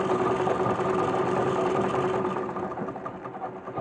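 Butterfly sewing machine's handwheel spun fast to wind a bobbin: a steady mechanical whir with a hum to it, which slows after about two and a half seconds into a run of separate ticks as the wheel runs down.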